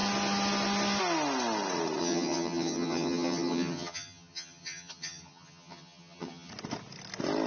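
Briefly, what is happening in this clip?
Shindaiwa 357 37cc two-stroke top-handle chainsaw idling unevenly.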